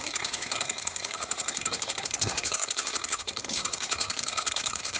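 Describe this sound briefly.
Homemade magnet-wheel pulse motor running: a rapid, even clicking as the wheel spins past its coils and switching contacts.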